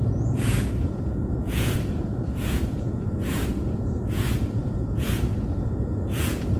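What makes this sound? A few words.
broom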